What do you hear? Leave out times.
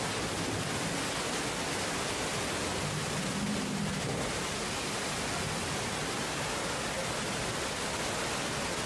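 Heavy rain heard from inside a car.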